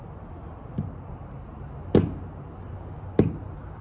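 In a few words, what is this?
dumbbell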